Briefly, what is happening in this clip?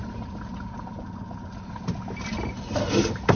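Outboard motor running steadily at trolling speed, a low even hum.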